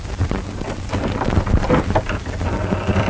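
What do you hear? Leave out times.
Manipulated film soundtrack: a dense, rain-like rumbling hiss broken by many irregular clicks and thumps.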